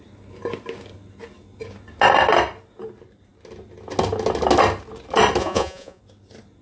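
A metal rice mould and a ceramic serving plate knocking, clattering and scraping against a stone countertop as the mould is turned over onto the plate and then lifted off the rice. The loudest clatter comes about two seconds in, with more knocking and scraping from about four to six seconds in.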